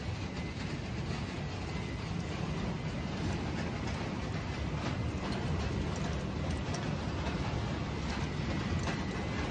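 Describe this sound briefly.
Refrigerator recycling line machinery running steadily: conveyors and a vibrating screen carrying crushed plastic and metal fragments, giving a dense even rattle with many small clicks.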